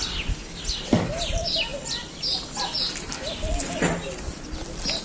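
Birds chirping: many short, high, falling chirps throughout, with a lower run of quick repeated warbling notes from about a second in. A couple of faint clicks.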